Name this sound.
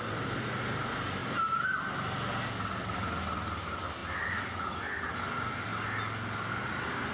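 koel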